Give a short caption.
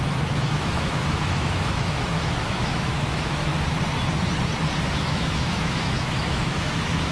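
Steady, loud rushing noise with a low hum underneath, even and unchanging throughout.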